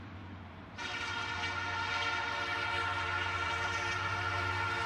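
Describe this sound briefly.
Union Pacific EMD SD70M diesel locomotives with 16-710 prime movers working up the grade, their engines rumbling, as a Nathan P3 horn sounds.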